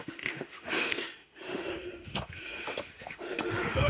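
Footsteps crunching irregularly on a gravel and rock walking track.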